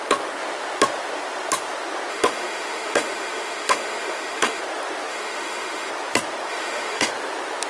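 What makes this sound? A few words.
chopping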